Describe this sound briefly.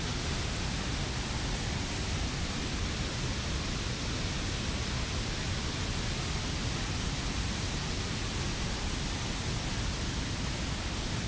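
Water pouring over a spillway and churning below it.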